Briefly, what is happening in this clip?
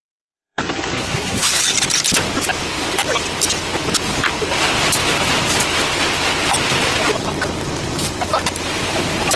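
Concrete mixer truck running steadily under the hiss and scrape of wet concrete being poured and raked, with several stretches of louder hiss.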